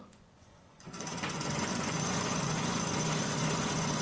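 Hand-cranked demonstration generator, its contacts set to work as a dynamo, being spun up: a rapid, steady mechanical rattle that starts about a second in and quickly comes up to speed.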